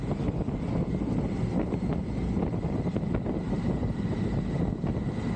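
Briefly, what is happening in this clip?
Triumph Tiger motorcycle riding at a steady pace.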